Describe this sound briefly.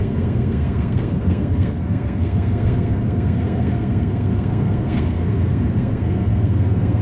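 Boeing 787 Dreamliner's GEnx-1B turbofan engines spooling up, heard from inside the cabin.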